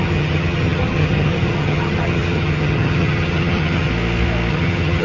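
A steady low hum made of several even, unchanging tones, from a running machine or electrical system. A woman's voice starts up near the end.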